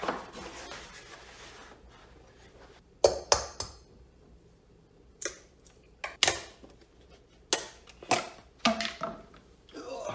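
Eggs being tapped and cracked against the rim of a stainless steel mixing bowl: a series of sharp taps in small clusters, the first few with a brief metallic ring from the bowl. Soft handling rustle comes before them.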